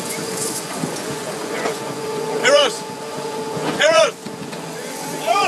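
A steady hum and the rush of wind and water on the deck of a racing sailing yacht under way, broken by three short shouted calls from the crew.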